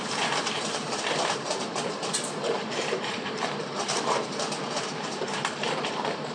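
Bag being handled: irregular rustling and crinkling with quick light clicks and taps.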